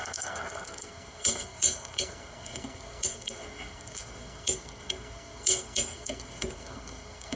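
Irregular light clicks and ticks, fifteen or so, from a pair of lineman scissors being handled and lined up on the untwisted Cat5e wire ends.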